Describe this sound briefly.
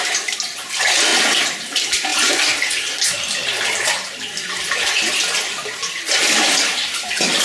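Feet wading slowly through shallow water on the silty floor of a flooded mine tunnel.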